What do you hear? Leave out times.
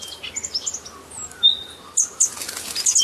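Several birds calling.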